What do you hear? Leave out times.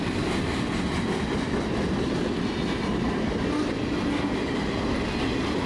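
Freight cars of a passing manifest train rolling by on the rails: a steady, loud noise of steel wheels on track that does not let up.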